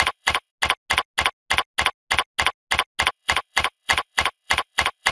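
Computer keyboard keystrokes at an even pace, about three and a half a second, each a short double click.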